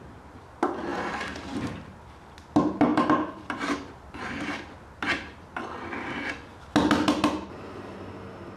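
Hand scraper pushing paint softened by paint stripper off a wooden dresser top, in a run of separate scraping strokes. There are clusters of sharp clicks about two and a half seconds in and again about six and a half seconds in. The strokes stop about seven and a half seconds in.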